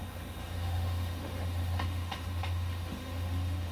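Canal lock filling: water rushing in through the gate paddles, over a narrowboat engine idling with a steady low rumble. About two seconds in, three sharp clicks come about a third of a second apart.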